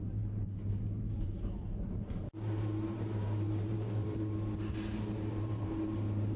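Steady low mechanical hum of a moving Ngong Ping 360 cable car gondola, heard from inside the cabin. It cuts out for an instant about two and a half seconds in, then returns as a steadier pitched drone.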